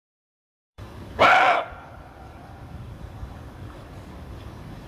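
Muntjac (barking deer) giving a single short, loud bark about one and a half seconds in, after a second of dead silence. Faint steady background noise follows the bark.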